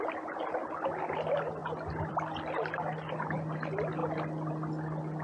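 River current flowing and gurgling, with a few sharp clicks or small splashes between about two and three seconds in. A faint steady low hum comes in about a second in.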